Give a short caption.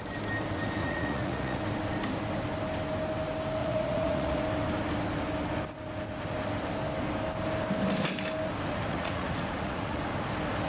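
Heavy diesel engines running steadily: a Komatsu hydraulic excavator working beside trucks passing on the road.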